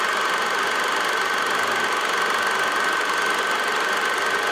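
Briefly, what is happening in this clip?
Steady whirring clatter of a running 8mm film projector, with a constant thin whine above it.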